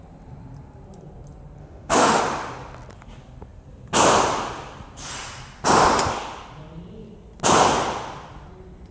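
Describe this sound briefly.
SIG Sauer P320 SP pistol firing single shots.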